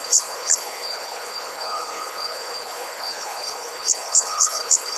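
Night insects calling: a steady high-pitched trill with loud, sharp chirps repeating about three times a second over it. The chirps stop about half a second in and start again about four seconds in.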